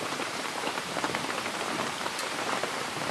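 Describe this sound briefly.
Steady rain falling.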